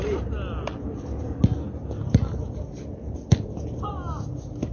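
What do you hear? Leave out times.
Basketball bouncing on a hard outdoor court in scattered sharp thuds.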